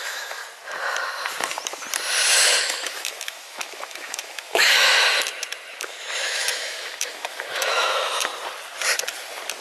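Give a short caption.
A small shallow stream trickling and babbling over stones, with louder swishes of footsteps through long grass several times.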